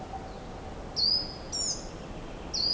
Zatolmin, Tolmin, Slovenia - Source of river Tolminka
In 2022 we have a severe drought. So no rain no water. Birds, stream in the distance and cow bell.
Lom Uši Pro, MixPre II